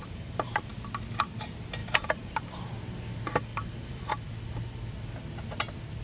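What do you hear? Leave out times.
Sharp metallic clicks and clinks of pliers, brake shoes and return springs being worked on the rear drum brake panel of a 1981 Yamaha XV750 during a shoe change.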